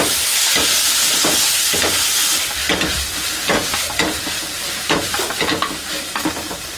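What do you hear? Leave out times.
Sliced cabbage, onion and leek sizzling in a frying pan over a gas flame while being stirred with a wooden spatula.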